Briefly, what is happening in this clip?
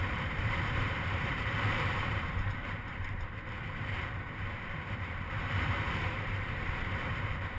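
Wind rushing over the microphone of a bicycle-mounted camera while riding, with rumble from the tyres rolling on cracked asphalt.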